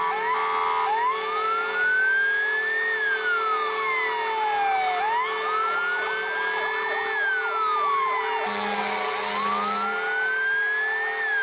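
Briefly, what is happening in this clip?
Several fire engine sirens sounding at once: a slow wail rising and falling, a two-tone hi-lo, and fast warbling yelps, over a steady tone.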